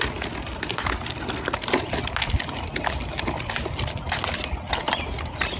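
Footsteps in sandals on an asphalt road: sharp, irregular clicks about every half second at a walking pace.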